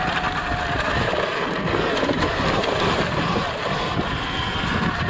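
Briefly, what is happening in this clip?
Sur-Ron Ultra Bee electric dirt bike ridden over a leaf-strewn woods trail: tyre and trail noise with wind on the microphone.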